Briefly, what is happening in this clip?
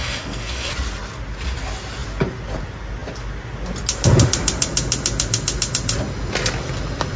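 Kitchen paper wiping around the inside of a nonstick wok.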